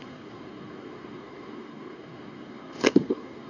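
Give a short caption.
Scattered soft clicks and taps of Hot Wheels cardboard-and-plastic blister cards being handled, put down and picked up.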